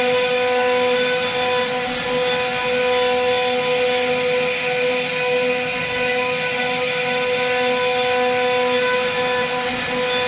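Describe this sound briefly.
CNC router spindle running with a steady, high-pitched whine while its carving bit cuts a relief pattern into a wooden panel, over a rough hiss of cutting.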